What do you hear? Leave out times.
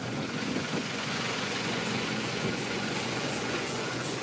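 Steam traction engine working along a road.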